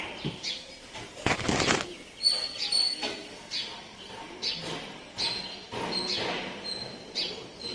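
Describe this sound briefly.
Kittens play-fighting on a wooden floor.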